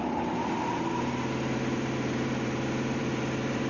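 Haas TL-1 CNC lathe's axis servo drive moving the carriage under jog: a mechanical whine that rises in pitch and settles into a steady hum about a second in.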